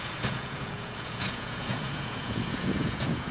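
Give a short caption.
Diesel engines of construction vehicles working a building site, among them a tractor pulling a trailer, running steadily. The sound changes abruptly at several cuts between shots.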